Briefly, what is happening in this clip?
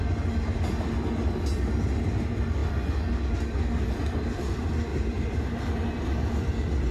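A Union Pacific freight train's boxcars rolling past close by: a loud, steady rumble and clatter of steel wheels on the rails.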